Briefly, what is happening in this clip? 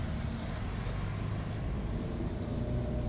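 Low steady rumble of city traffic and wind.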